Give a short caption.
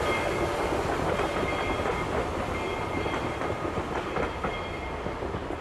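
Two-foot narrow-gauge boxcars and a wooden passenger coach rolling past, their wheels clicking in a quick clatter over the rail joints.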